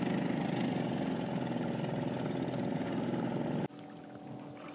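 Small outboard motor on a kayak running steadily at cruising speed. About four seconds in it cuts off sharply to a much quieter steady hum.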